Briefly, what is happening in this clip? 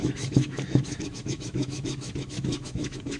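Scratch-off lottery ticket's coating being scraped off with a small red scratcher, in quick, rapid back-and-forth strokes.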